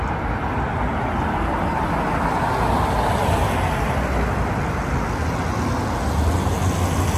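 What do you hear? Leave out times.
Road traffic passing: steady tyre and engine noise from cars.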